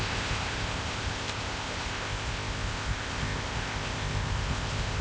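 Steady rain hiss with a low, rolling thunder rumble underneath. The rumble swells about four seconds in.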